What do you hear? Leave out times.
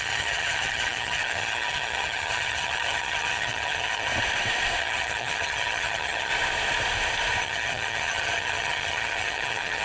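Underwater ambience picked up by a camera in its waterproof housing.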